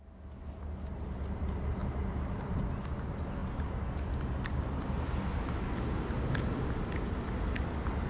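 Steady low rumble of vehicle engines and traffic, fading in over the first second, with a few faint clicks.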